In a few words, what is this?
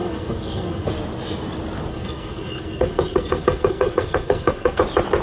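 door knock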